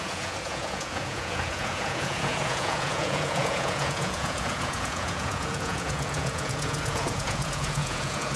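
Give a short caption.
Lego 12-volt electric goods train running on its plastic track: the locomotive's red 12-volt motor whirring steadily under a rattle of wheels and wagons. It grows louder and fades several times as the train comes near and moves away.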